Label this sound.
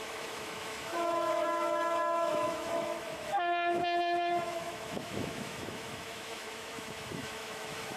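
train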